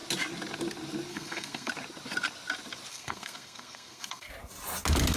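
Handling noise from a handheld phone camera being carried while walking, with scattered small clicks and rustles. Near the end comes a loud bump against the microphone.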